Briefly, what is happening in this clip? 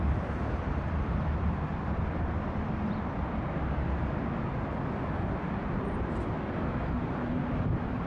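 McDonnell Douglas MD-11 trijet on final approach.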